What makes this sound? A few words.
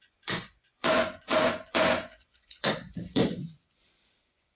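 mallet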